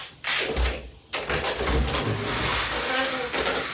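Wooden interior door being unlatched and opened, with a couple of sharp clunks in the first two seconds and a softer, steadier shuffle after.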